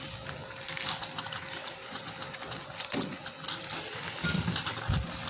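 Thick saag simmering in a pot with faint bubbling and crackling, and a few soft knocks as chopped fresh coriander is dropped in.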